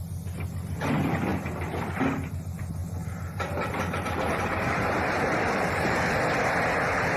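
Diesel locomotive engine running with a steady low rumble while a loaded side-dump railcar tips. From about three and a half seconds in, a loud, steady rushing noise takes over as the car tilts and its load of earth spills out.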